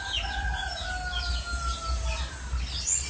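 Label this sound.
rooster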